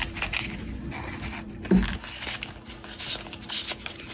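Rustling and crinkling of clear plastic binder pouches and cards being handled and slid about, with scattered light clicks and one knock about two seconds in.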